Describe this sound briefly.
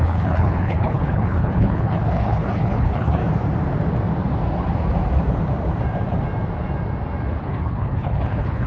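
Two EMD SD40-3 diesel locomotives, with 16-cylinder two-stroke engines, approaching slowly, heard as a steady low rumble.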